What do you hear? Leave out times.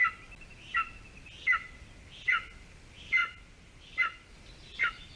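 Golden eagle chick calling.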